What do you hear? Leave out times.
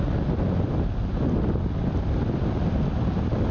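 Steady road noise of a car driving on a rain-wet road: continuous tyre hiss and low wind rumble, with no distinct engine tone.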